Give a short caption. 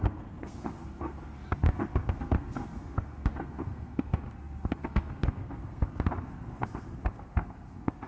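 Fireworks display: aerial shells bursting in a rapid, continuous barrage of bangs and crackles over a low rumble.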